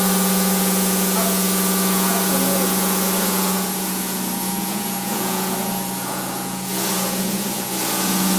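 CNC router spindle running at a steady pitch while its bit carves a styrofoam mold, giving a steady hum with a high hiss of cutting. A short louder sound comes near the end.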